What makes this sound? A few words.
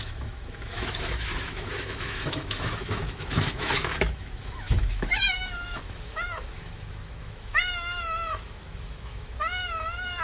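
cat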